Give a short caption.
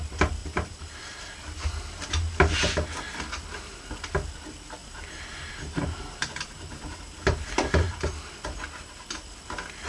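Plastic clicks and taps from a metal detector's search coil and lower shaft being handled and fitted together. The clicks come irregularly throughout.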